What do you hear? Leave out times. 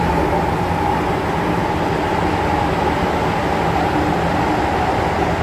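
MTR M-Train electric multiple unit running and slowing into a station, heard from inside the car: a steady rumble of wheels on the track.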